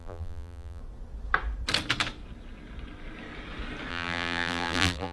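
Small plastic and metal parts of a chain-reaction machine knocking and clicking in a quick cluster, then a toy-train car rolling along its plastic track with a rattle that builds for a few seconds and ends in a knock.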